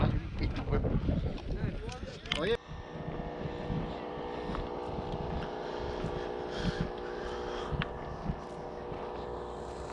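Wind rumble on the microphone with muffled voices, then an abrupt change about three seconds in to a steady engine drone that holds several fixed tones, with a few faint clicks.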